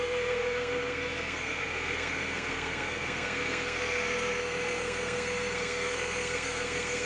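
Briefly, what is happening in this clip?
Crane engine running steadily with a constant whine over its drone while it slowly lowers a heavy load.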